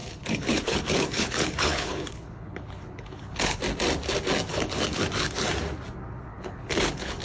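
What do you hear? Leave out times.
Bread knife sawing back and forth through the crisp crust of a baked sourdough campagne loaf, in several runs of quick crackly strokes with short pauses between slices.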